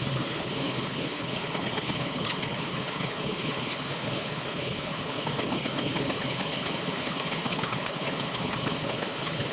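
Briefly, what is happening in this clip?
Drill press running steadily, its twist bit cutting through a thick steel plate and throwing off curled chips.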